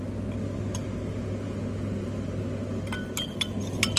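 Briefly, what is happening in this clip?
Kitchen cooking sounds: a single clank of a utensil.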